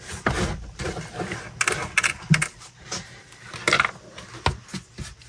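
Small plastic and metal parts being handled on a desk: a speaker's plastic battery cover and a screwdriver. Scattered light clicks, taps and rattles, with one sharper click about four seconds in.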